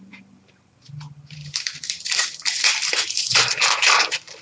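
Foil trading-card pack being torn open and its wrapper crinkled, a dense crackle that starts about one and a half seconds in and stops near the end. A few light clicks of handling come before it.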